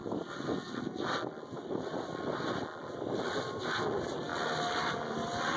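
SAB Goblin 700 radio-controlled helicopter flying aerobatics, its rotor blades whooshing and swelling and fading in loudness as it manoeuvres, with some wind noise on the microphone.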